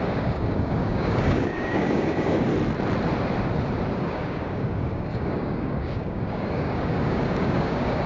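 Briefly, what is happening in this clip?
Paramotor engine and propeller running in flight under heavy wind noise on the microphone. A thin whine from the engine steps up and down in pitch as the throttle changes.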